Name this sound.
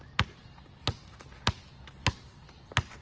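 basketball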